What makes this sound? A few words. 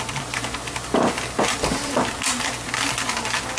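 Rubik's Cube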